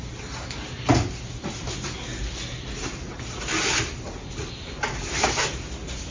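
Supermarket ambience: a steady low hum, with a sharp knock about half a second in and two brief rustling swishes later on.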